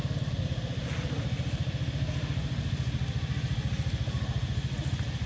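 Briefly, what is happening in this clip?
An engine running steadily at low revs: a low hum with a fast, even pulse.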